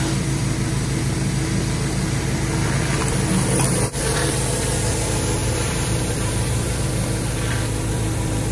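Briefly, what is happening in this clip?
Pressure washer engine running steadily under the loud hiss of a rotary surface cleaner spraying water onto concrete.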